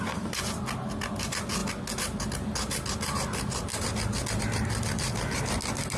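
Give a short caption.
Knife scraping and cutting at dried fish.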